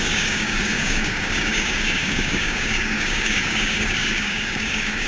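Monotype XV iceboat sliding over lake ice under sail: a steady hiss of the steel runners on the ice, mixed with wind buffeting the microphone.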